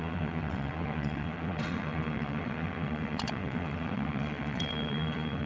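Hyundai 215 excavator's diesel engine running steadily as it lifts a trailer concrete pump. A sharp metallic clink sounds about three seconds in, and a high metallic ring holds for about a second near five seconds.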